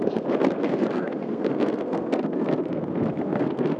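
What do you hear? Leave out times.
Wind buffeting the microphone: a steady, dense rumble with constant crackling flutter.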